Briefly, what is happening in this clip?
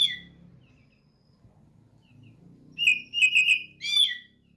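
Oriental magpie-robin (kacer) calling in four short, loud cat-like phrases, each a few quick sharp notes ending in a downward-falling note.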